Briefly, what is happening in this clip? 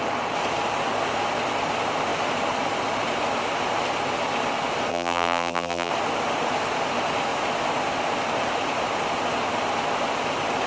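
Fiat Ducato-based Hobby 600 motorhome cruising at highway speed, around 95 km/h: a steady mix of engine, tyre and wind noise with a low, even hum underneath. Nothing stands out from it.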